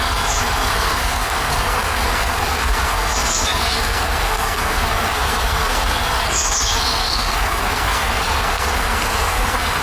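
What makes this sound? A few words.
outdoor ambience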